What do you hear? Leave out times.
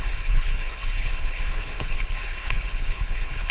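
Whitewater rushing and splashing around a kayak racing down rapids, with paddle strokes and a low rumble throughout.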